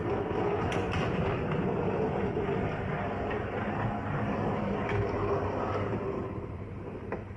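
Model tram running along the layout track, its small motor and wheels humming steadily with a few sharp clicks over the rail joints and points. The sound fades near the end as the tram passes by.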